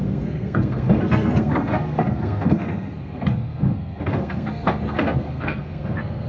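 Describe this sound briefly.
Doosan Solar 500LC-V crawler excavator running.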